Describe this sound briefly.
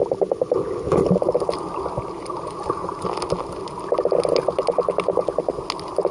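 Underwater sound picked up by a snorkeler's camera.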